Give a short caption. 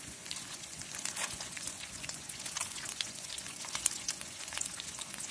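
Pork belly slices sizzling in oil in a frying pan, a steady hiss with frequent small crackles and spits of fat.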